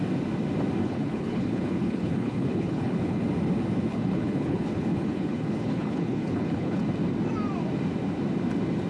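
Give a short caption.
Boeing 737-800 cabin noise: a loud, steady deep rumble of engines and airflow heard from a passenger seat, unchanging throughout.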